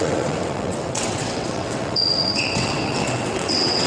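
Futsal ball being kicked on an indoor wooden court, giving sharp knocks and a thud about two and a half seconds in. Short high squeaks, like shoes on the floor, come about halfway through and again near the end.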